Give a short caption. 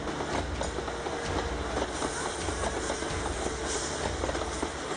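Railway coaches rolling past at close range on both sides, a steady rumble with wheels clicking over the rail joints.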